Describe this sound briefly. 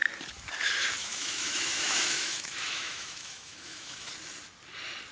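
Mustard plant leaves rustling and brushing as they are pushed aside and handled, in uneven swells.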